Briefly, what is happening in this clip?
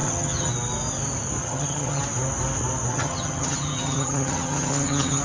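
Insects droning steadily at one high pitch, with faint short chirps and a low steady hum underneath.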